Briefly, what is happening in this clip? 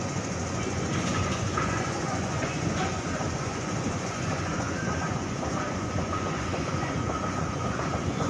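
Metro station escalator running: a steady mechanical rumble with a thin, steady whine over it.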